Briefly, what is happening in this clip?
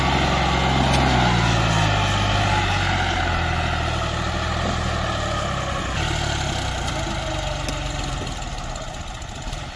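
John Deere tractor's diesel engine working under load as it pulls a fully loaded trolley over rough dirt.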